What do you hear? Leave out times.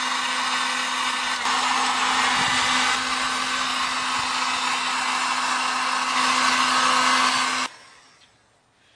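Electric heat gun blowing steadily, its fan motor giving a constant low hum, while it shrinks marine heat-shrink tubing over a wire butt connector.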